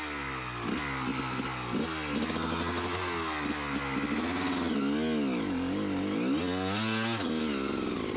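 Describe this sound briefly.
2002 Gas Gas EC 300 two-stroke single-cylinder dirt bike engine revving up and down as the throttle is worked hard over rough ground.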